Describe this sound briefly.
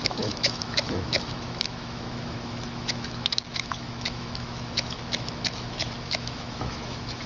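Buff Orpington rooster pecking grain from a bare palm.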